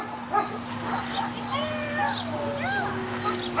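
A dog whining and whimpering in thin, high, rising and falling glides while lunging at and gripping a bite tug, excited in protection work.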